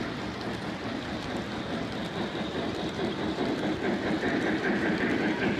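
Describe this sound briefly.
Model trains rolling past on three-rail layout track, their wheels clattering over the rails.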